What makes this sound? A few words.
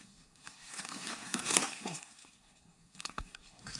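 footsteps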